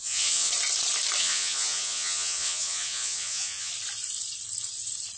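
Milk poured from a bowl into hot melted ghee in a wok, hissing and sizzling as it hits. The sizzle starts suddenly and eases off gradually over the next few seconds.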